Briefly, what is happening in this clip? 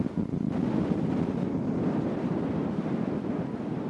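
Wind rushing over the microphone of an onride camera on a spinning chair swing ride: a loud, steady rushing noise.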